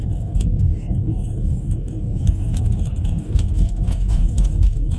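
Steady low rumble of a moving car's cabin, road and engine noise, with scattered light clicks, as the car drives alongside a rolling freight train.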